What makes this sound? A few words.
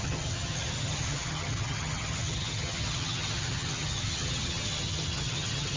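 pressure washer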